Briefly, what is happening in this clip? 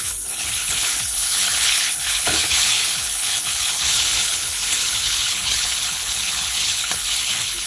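Beef steaks frying in hot oil in a nonstick pan, sizzling steadily.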